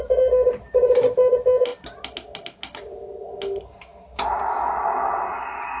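Homemade HF transceiver's loudspeaker playing a Morse code (CW) signal as an on-off tone for about two seconds. A quick run of sharp clicks follows as the operator switches bands. About four seconds in, steady receiver hiss sets in, cut to the narrow SSB passband.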